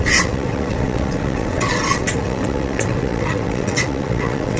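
A metal fork scraping and clinking in a skillet as cream gravy is stirred: a handful of light, scattered strokes over a steady low hum.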